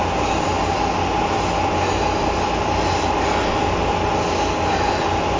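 Elliptical trainer running under steady pedalling: a constant whine over a low rumble, with a faint swish repeating about once a second with each stride.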